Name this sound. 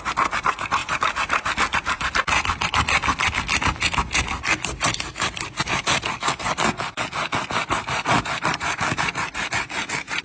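shoe disassembly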